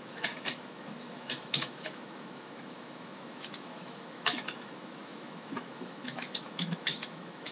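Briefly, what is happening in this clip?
Computer keyboard being typed on, with some clicks, in short irregular spurts.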